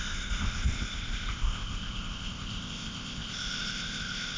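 Boat's outboard motor running at low speed, a steady low hum under wind and water noise.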